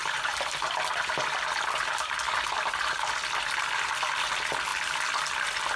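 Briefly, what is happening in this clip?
Beer-battered pieces deep-frying in hot sunflower oil: a steady crackling sizzle made of many tiny pops.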